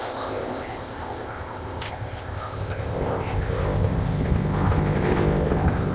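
Avro Vulcan delta-wing jet bomber flying low overhead, its four jet engines giving a deep roar that grows louder about halfway through as it passes.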